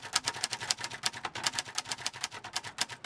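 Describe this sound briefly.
A 1969 Hermes Rocket manual portable typewriter being typed on at speed: a fast, uneven run of sharp key clacks as the typebars strike the platen, with a few brief pauses and some louder single strokes.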